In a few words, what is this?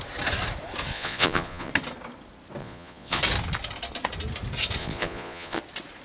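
car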